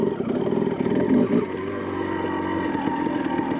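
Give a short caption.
Honda CR250 single-cylinder two-stroke dirt bike engine running under way.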